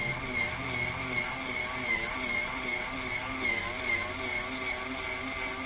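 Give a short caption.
Cordless drill driver spinning an RCBS three-way cutter in a Hornady case trimmer, trimming, chamfering and deburring a brass rifle case to length. A brief spin comes first.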